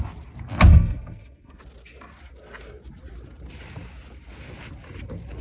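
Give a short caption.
Front-loading washing machine door unlatched and pulled open.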